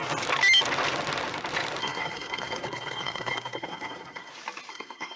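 Road noise heard from inside a moving car, broken about a second in by a short, very loud burst that cuts across everything, then crackling noise that slowly fades.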